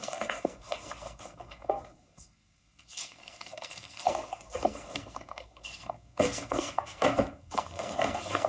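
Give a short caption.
Cardboard cornstarch box and its paper lining being torn and crinkled open around a baked cornstarch brick, in irregular rustling spells with a few sharp knocks.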